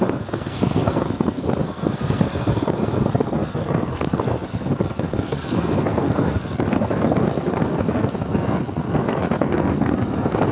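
Wind buffeting the microphone of a moving motorcycle, with a dense, fluttering rush of riding noise from the bike on a wet road.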